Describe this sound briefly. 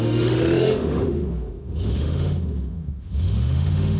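GMC Sierra pickup's engine revving up and falling back over and over as the truck spins donuts on snow.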